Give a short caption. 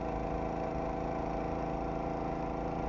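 Small engine of a homemade motorized rail cart running steadily at an even speed, holding one pitch throughout.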